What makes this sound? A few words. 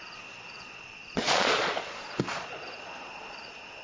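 fireworks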